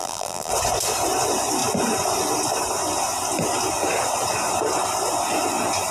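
Nihari gravy, thickened with a flour-and-water slurry, bubbling at a boil in a stainless-steel pot as a wooden spoon stirs it. A steady bubbling is broken by a few short pops or soft knocks.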